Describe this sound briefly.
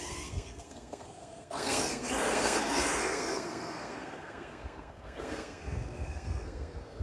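Electric 1/8-scale Hot Bodies RC car running on asphalt, its motor whining up and down in pitch with the throttle along with tyre noise.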